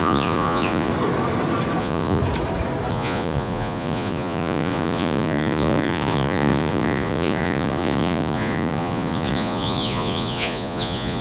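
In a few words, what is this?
birds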